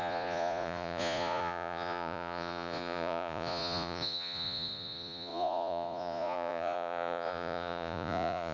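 Basketball being dribbled on a hardwood gym floor, repeated bounces, with players calling out, all echoing in a large gym. About three and a half seconds in, a referee's whistle blows for about a second and a half, and play stops for a free throw.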